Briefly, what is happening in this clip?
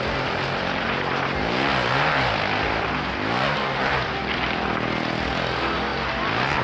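Motorcycle engines running hard inside a wooden wall-of-death drum as the riders circle the vertical wall, the engine note swinging rapidly up and down over and over.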